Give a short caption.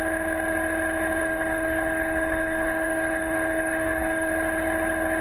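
A steady, unchanging hum made of a few constant tones.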